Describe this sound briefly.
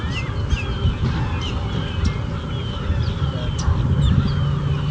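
Many birds chirping and calling in short quick notes over a steady low rumble.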